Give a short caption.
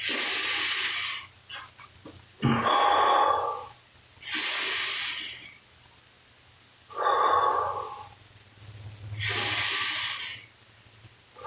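A man breathing heavily and steadily while holding a plank.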